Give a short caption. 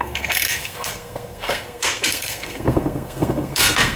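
Irregular metallic clicks and clinks of a socket and torque wrench being fitted and worked on the extension-housing bolts of a Borg-Warner T5 transmission as they are tightened down.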